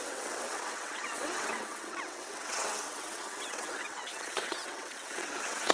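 Steady rushing wind and road noise from a moving bicycle, with faint short chirps through it and a couple of sharp clicks near the end.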